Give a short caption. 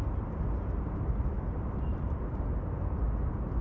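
Steady low outdoor rumble, with faint small ticks now and then.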